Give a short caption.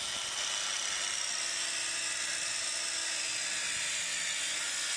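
A power tool starts up abruptly and runs at a steady pitch, which later dips and wavers as the tool is worked.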